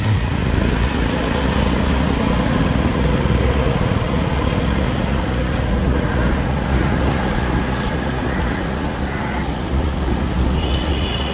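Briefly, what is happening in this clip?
City street traffic, engines and tyres making a continuous rumble.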